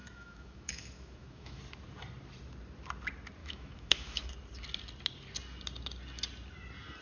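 Fingers handling and squeezing gel-filled plastic squishy toys stuck in slime: irregular sharp clicks and light sticky crackles.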